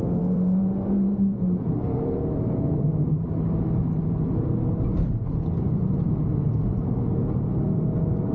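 Suzuki Swift Sport ZC32S's 1.6-litre four-cylinder engine heard from inside the cabin, revving up hard under full throttle. Its pitch drops suddenly at an upshift about one and a half seconds in, and it then pulls at steady high revs. A brief knock comes a little past halfway.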